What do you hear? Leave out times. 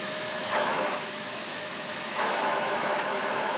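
Dyson Big Ball Animal cylinder vacuum cleaner running on carpet with its turbo-brush floorhead, a steady motor drone with a constant hum.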